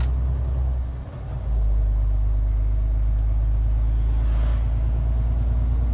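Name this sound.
truck engine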